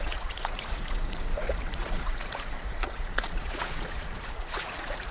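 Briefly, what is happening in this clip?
Small splashes, drips and short handling clicks as a roach is lifted out in a landing net and unhooked at the water's edge, over a steady low hum.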